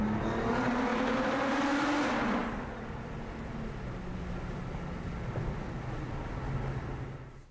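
Nissan GT-R R35's twin-turbo V6 heard from inside the cabin, accelerating hard with a rising engine note for about two and a half seconds. It then eases off into a lower, steady drone at cruising speed, which fades near the end.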